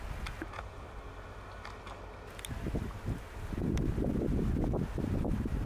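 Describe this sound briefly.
Wind buffeting the microphone in irregular low rumbling gusts, with quieter lulls between them.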